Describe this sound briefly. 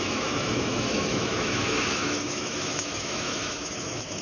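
Arc welding of an overhead steel butt joint: the welding arc crackles and hisses steadily.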